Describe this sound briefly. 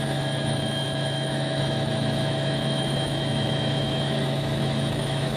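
Cabin noise of a CH-146 Griffon twin-turboshaft helicopter in flight: the steady drone of the rotor and engines with a constant high turbine whine.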